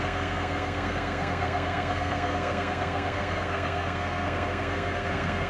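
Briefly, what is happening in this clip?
Heavy diesel truck and skid steer engines running steadily at low speed.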